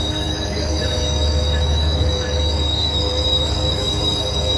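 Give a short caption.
Metrolink bi-level passenger train rolling past, its wheels giving a steady high-pitched metallic squeal.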